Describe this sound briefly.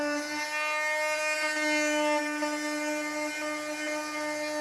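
Porter Cable PC250MT corded oscillating multi-tool with a triangular hook-and-loop sanding pad, sanding a wood block.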